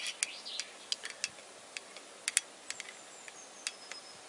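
Irregular sharp clicks from a thumb-pump oil can as oil is squirted onto the camshaft bearing journals of a Toyota VVT-i cylinder head.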